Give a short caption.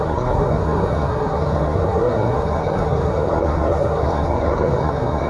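Cessna 208 Caravan's PT6A turboprop engine and propeller running steadily at low power, heard from outside the cabin, as the aircraft rolls out and taxis after landing.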